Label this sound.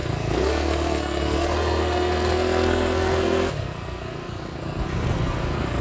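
minibike engine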